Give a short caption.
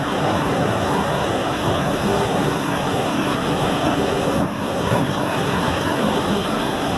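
Steady, loud rush of the Iguaçu Falls.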